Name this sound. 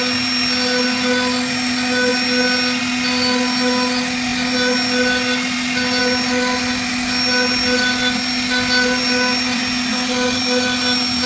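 CNC router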